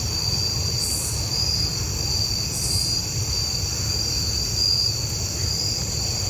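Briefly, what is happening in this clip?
Crickets and other night insects trilling steadily in a continuous high chorus, with a few brief higher buzzes and a low rumble underneath.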